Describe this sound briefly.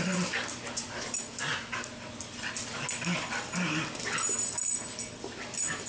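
Two dogs play-fighting, a German Shepherd/Chow mix and an American Bulldog/Pointer mix: short growls and whimpery play noises in quick bursts, with claws clicking and scrabbling on a tile floor.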